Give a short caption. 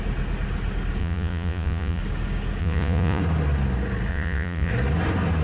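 Toyota Land Cruiser PZJ70's 1PZ five-cylinder diesel engine idling with the air conditioning running, heard from inside the cab.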